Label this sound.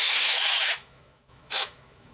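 aerosol can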